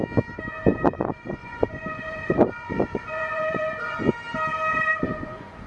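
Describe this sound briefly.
Fire engine's two-tone siren (Martinshorn) sounding on an emergency run, switching back and forth between a low and a high note, with gusts of wind buffeting the microphone.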